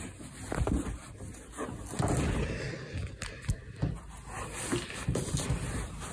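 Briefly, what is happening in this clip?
Fleece bedding in a guinea pig cage rustling and being shifted about, with irregular soft thumps and knocks.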